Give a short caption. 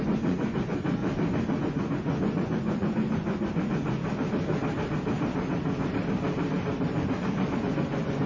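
Steam locomotive running with its exhaust chuffing in a fast, even rhythm.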